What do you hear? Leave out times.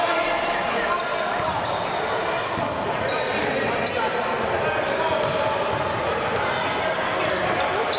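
Basketball game in a large gymnasium: a ball bouncing on the hardwood court among scattered knocks and shoe noise, under constant overlapping chatter from players and spectators echoing through the hall.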